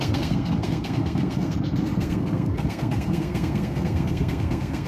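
Drums of a marching percussion group playing a fast, dense, steady beat, mixed with crowd noise.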